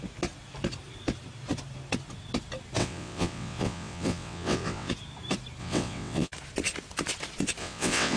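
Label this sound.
hoe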